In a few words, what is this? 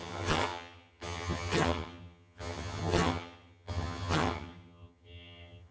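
revolver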